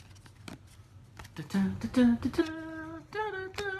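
A man humming a short tune of held notes, starting about one and a half seconds in and stepping up in pitch, over soft clicks of trading cards being flicked through his fingers.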